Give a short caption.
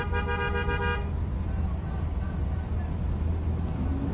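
A car horn sounding at a stopped street scene.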